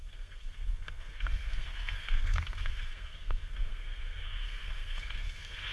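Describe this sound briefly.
Mountain bike descending a rough dirt trail: a steady rush of wind on the camera microphone over the low rumble and rattle of tyres and frame on rocks and roots, with occasional hard knocks from landings.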